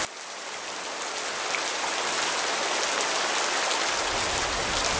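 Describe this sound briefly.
Steady heavy rain falling, an even hiss of drops.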